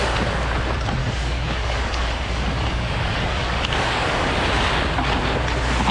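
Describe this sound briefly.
Boat engine droning steadily, with water rushing past the hull and wind buffeting the microphone.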